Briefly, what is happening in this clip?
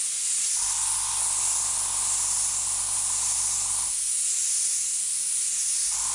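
Copic airbrush blowing a steady hiss of air across a marker nib, spraying ink onto a paper tag.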